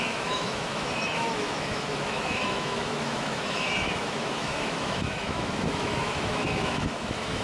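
A wildebeest herd crossing a river: a steady rush of splashing water from the mass of animals, with scattered calls from the herd over it. A few low thumps come in the second half.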